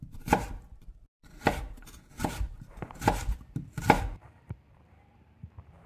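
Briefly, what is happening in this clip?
Knife chopping mustard greens on a board.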